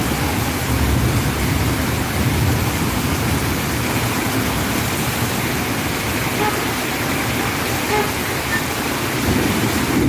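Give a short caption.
Heavy rain pouring down steadily in a thunderstorm.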